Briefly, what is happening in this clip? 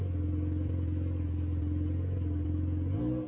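Yamaha XJ6's inline-four engine idling steadily through a straight exhaust pipe with no muffler, a loud low drone.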